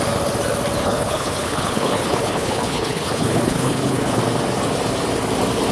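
A motor vehicle's engine running steadily.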